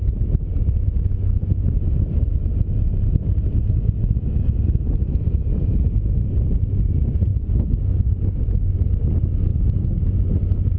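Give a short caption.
Steady wind rumble and road noise from a Honda Gold Wing touring motorcycle cruising along a highway, with wind buffeting a camera mounted on the bike.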